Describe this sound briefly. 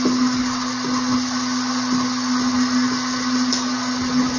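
Heat gun running steadily, a constant motor hum with a hiss of blown air, used to soften the tail light's sealant so the housing can be opened. A few light clicks and taps from prying at the housing sound over it.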